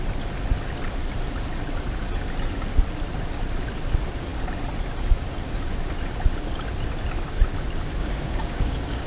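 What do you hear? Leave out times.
Steady rushing noise with a faint steady hum through it, picked up by a trail camera's microphone.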